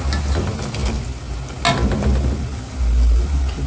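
Banana-and-cassava fritters deep-frying in hot oil, a steady sizzle, with a wire skimmer stirring them in the aluminium pot.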